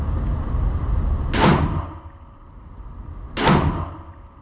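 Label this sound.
pistol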